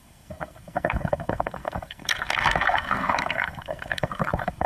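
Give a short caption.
Swimming-pool water splashing and lapping right at the microphone, with a swimmer's strokes.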